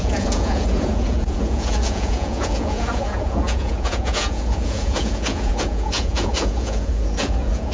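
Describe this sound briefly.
Rattan strands of a rattan chair frame being cut, snapped and pulled apart.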